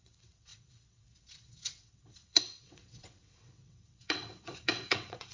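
Metal garlic press being handled and scraped clean with a knife: a few faint clicks, a sharp click about two and a half seconds in, then a quick run of clinking, scraping strokes of knife on press near the end.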